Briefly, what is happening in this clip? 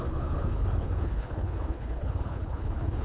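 Yamaha Fazer 250 motorcycle's single-cylinder engine running while riding in traffic, with road and wind noise over the helmet camera's microphone.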